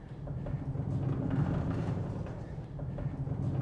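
A low rumble that swells up about a second in, eases, and swells again near the end.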